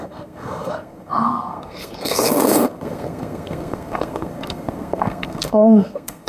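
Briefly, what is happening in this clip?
Close-miked slurping of creamy pasta noodles.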